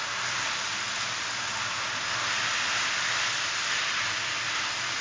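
Sliced bottle gourd and anchovies sizzling in a hot wok as they are stir-fried with a spatula: a steady, even hiss.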